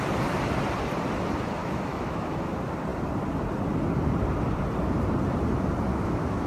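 Steady rushing outdoor noise of wind on a phone's microphone, mixed with surf breaking on a beach, heaviest low down.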